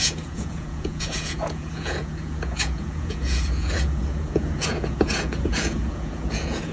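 Permanent marker drawing on a tuna can lid: faint scratchy strokes of the felt tip on the metal. A dull low rumble of handling comes about three and a half seconds in.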